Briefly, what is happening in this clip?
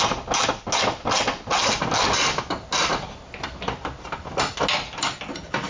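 Socket ratchet wrench clicking in quick back-and-forth strokes, loosening the bolts that hold a steel garage door hinge and roller bracket.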